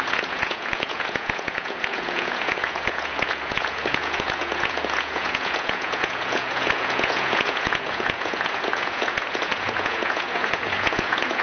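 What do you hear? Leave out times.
Large stadium crowd applauding, dense steady clapping that goes on without a break.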